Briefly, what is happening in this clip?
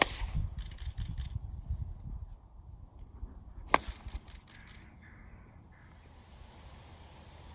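Golf clubs striking balls off the tee.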